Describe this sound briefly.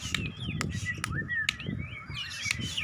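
Caged white-rumped shamas (murai batu) singing against each other in a contest: a dense stream of quick, varied whistles, glides and sharp chirping notes. A low murmur runs underneath.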